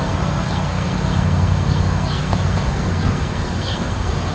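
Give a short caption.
Mare and foal walking on sand, their hooves making soft steps, over a steady low hum.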